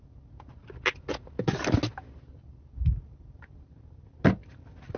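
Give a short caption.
Cardboard product boxes being handled: paperboard cartons rustling and scraping as they are lifted out of a box and set down, with a few sharp taps.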